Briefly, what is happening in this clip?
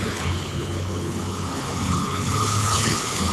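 Scalextric slot cars racing on a routed track: the whine of their small electric motors, with cars sweeping past close by several times, each pass a brief surge.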